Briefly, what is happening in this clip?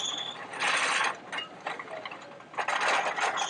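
Antique belt-driven stationary hay baler running.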